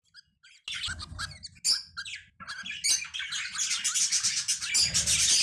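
Budgerigars calling: a busy run of shrill chirps and squawks, broken by a pause of about a second shortly after the start and loudest near the end.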